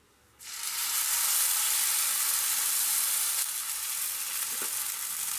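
Idli batter sizzling as it is ladled onto a hot cast-iron dosa tawa. The hiss starts suddenly about half a second in and holds steady, easing slightly after the middle.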